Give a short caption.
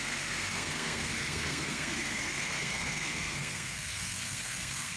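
High-pressure wand at a self-serve car wash spraying water onto a car's side and wheel.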